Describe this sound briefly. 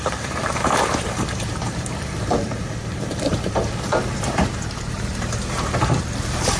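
Off-road SUV crawling a trail: the engine runs low and steady under scattered sharp knocks and clunks.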